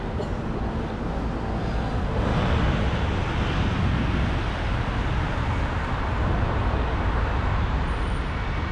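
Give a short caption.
Traffic noise of a busy city street, with motor vehicles passing steadily.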